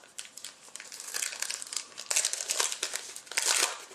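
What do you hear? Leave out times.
Foil wrapper of a Zenith hockey card pack being torn open and crinkled.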